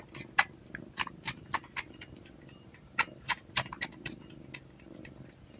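Kitten suckling at a nursing cat's teat: faint wet clicks about four a second, in two runs with a short pause between.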